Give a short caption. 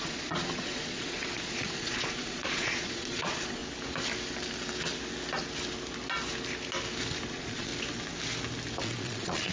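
A spatula stirring and scraping rice and vegetables around a nonstick wok, with irregular taps against the pan over a faint steady sizzle of frying.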